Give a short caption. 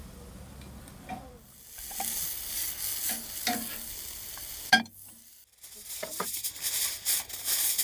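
Food sizzling in two long stretches of crackling hiss.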